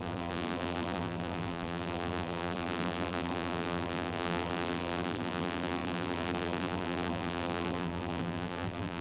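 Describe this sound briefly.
Whitewater rapids rushing over and between boulders in a steady, loud, unbroken wash of water noise.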